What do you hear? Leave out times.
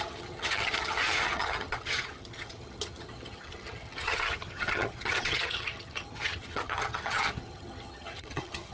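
Hands dropping chopped green onions, sliced shallots and whole red chilies into a bowl: irregular rustling pats and handling noises.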